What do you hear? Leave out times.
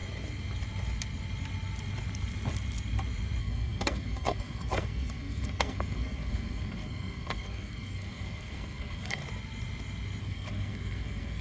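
Radio-controlled model Cat 349 excavator digging shale: a steady high whine from its motors over a low hum.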